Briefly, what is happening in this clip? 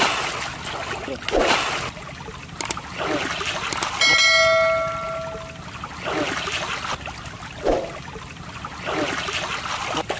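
Water splashing and sloshing as someone wades in a shallow muddy stream and pulls a hooked fish out.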